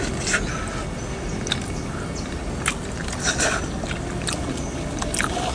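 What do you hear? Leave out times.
Close-up eating.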